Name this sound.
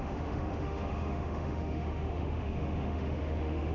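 diesel locomotive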